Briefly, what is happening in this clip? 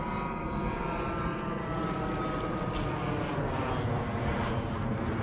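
A passing engine's droning hum, growing louder.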